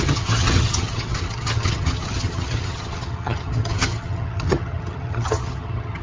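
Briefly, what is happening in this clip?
Plastic packaging wrap crinkling and rustling as parts are lifted out of a cardboard box.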